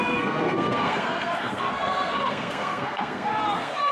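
Several voices shouting and calling out over one another on a football field as a play ends in a tackle, with long, raised shouts rather than conversation.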